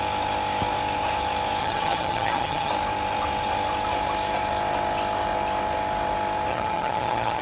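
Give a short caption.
Aquarium air pump humming steadily, driving an air stone, with a faint sound of water.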